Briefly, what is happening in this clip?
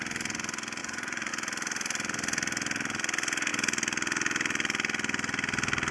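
Kubota ZT155 single-cylinder diesel engine on a two-wheel walking tractor running steadily under load as it pulls a loaded trailer through mud.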